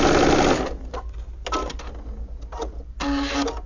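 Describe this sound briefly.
Electric sewing machine stitching.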